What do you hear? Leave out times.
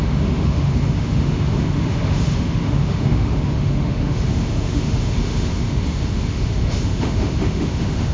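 Diesel railbus running along the line: a steady low engine and running rumble, with a few sharp clicks.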